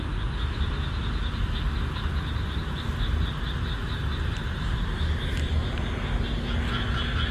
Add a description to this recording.
in the night, fro concert in he rice fields - in the distance an ambulance passing by - cars on the street, international city scapes - topographic field recording